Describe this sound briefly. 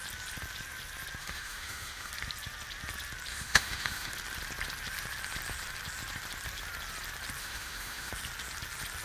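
An egg frying in a pan: a steady sizzle with fine crackles and a faint, wavering whistle-like tone as bubbles form and burst in the white.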